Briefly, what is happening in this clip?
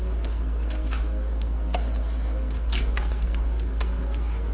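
Computer keyboard keys clicking at an irregular pace, single presses and short runs, over a steady low hum.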